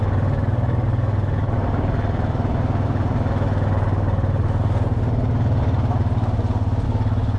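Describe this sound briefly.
Fish delivery truck's engine running steadily.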